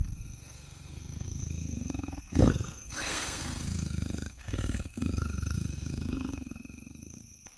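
A big cat's low, rasping growls, several swelling and fading in turn, with a louder burst about two and a half seconds in.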